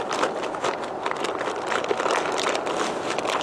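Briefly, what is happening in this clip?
Gloved hands handling something that crinkles and crackles: irregular, closely spaced sharp crackles throughout, over a steady background hiss.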